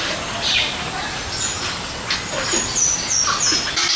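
A small bird calling with short, high chirps that slide down in pitch, several in quick succession in the second half. Two sharp clicks about four seconds in.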